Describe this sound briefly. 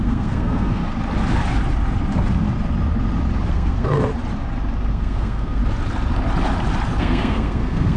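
Wind buffeting the microphone over water against the hull of a drifting boat, a steady low rumble with a few knocks.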